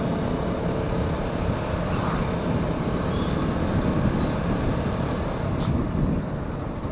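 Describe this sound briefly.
Motorcycle running at a steady pace while being ridden, its engine hum mixed with road and wind noise.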